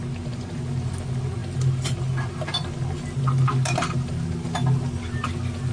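Breaded tuna pies shallow-frying in hot oil in a pan: scattered crackles and pops over a steady low hum, the loudest pop about four seconds in.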